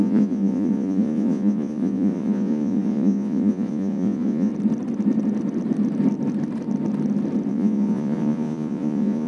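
Boeing 737 jet engines running at takeoff thrust during the takeoff roll, heard inside the cabin: a steady deep rushing noise with a faint high whine.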